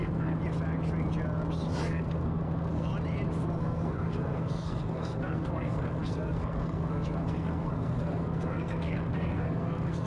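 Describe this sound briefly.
Steady engine and tyre drone inside a car cabin while driving at road speed, with a constant low hum.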